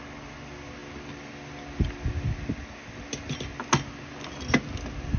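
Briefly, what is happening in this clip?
A steady mechanical hum.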